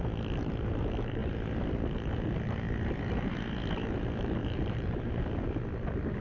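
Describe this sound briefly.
Motorbike engine running steadily at cruising speed, heard from a moving motorbike on the road.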